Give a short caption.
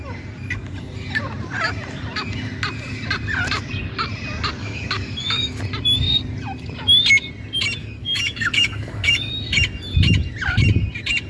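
Grey francolins calling.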